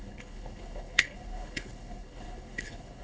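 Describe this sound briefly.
A person chewing mouthfuls of rice and pork curry close to the microphone, with many small wet mouth clicks and a few louder ones. The soft squish of rice being mixed by hand on the plate runs under it.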